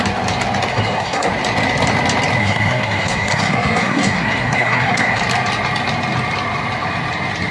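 Model London Underground train running along the track: a steady motor whine over a low hum, with irregular light clicks of the wheels over rail joints and points. The whine is strongest in the middle and fades as the train runs off.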